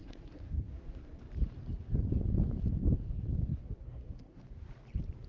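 Wind buffeting the microphone on an open boat, an uneven low rumble that gusts up around the middle.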